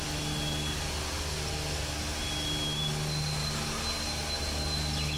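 Steady low mechanical hum, with faint thin high tones coming and going and a few short bird chirps near the end.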